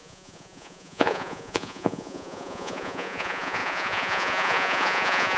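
Tennis racket hits on a grass court: three sharp strikes within about a second, starting a little over half a second in (the serve and the rally). Then crowd applause builds and holds as the point ends.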